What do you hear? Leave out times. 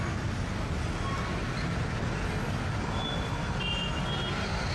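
Steady outdoor background noise with a low rumble and faint distant voices.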